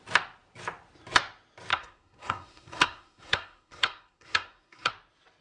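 Kitchen knife slicing an onion on a plastic chopping board: a steady run of about ten cuts, roughly two a second, each blade strike knocking on the board, stopping shortly before the end.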